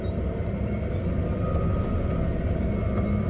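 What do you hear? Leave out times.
Caterpillar 623K elevating scraper at work, its diesel engine and drive making a loud, steady, heavy rumble.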